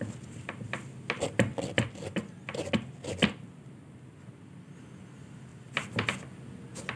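Microfiber cloth rubbing and wiping over a white sneaker, with the shoe handled: a quick run of short scratchy scuffs, a quieter stretch in the middle, then a few more scuffs near the end.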